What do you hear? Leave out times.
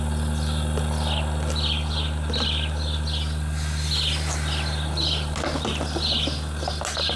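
A puppy biting and pushing an empty plastic water bottle.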